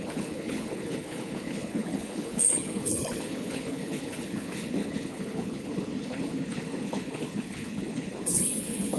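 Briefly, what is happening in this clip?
Indian Railways Intercity express train passing at high speed.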